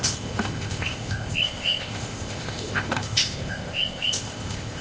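Small birds chirping: short, arched chirps, often two in quick succession, with a few brief higher, sharper notes between them.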